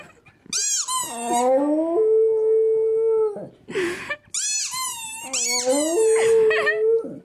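A dog howling, twice: each time a run of high, squeaky rising-and-falling notes settles into one long, steady howl.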